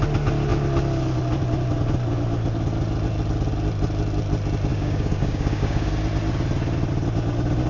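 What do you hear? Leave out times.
Snowmobile engine running under way, its pitch rising and falling several times as the throttle is opened and eased off.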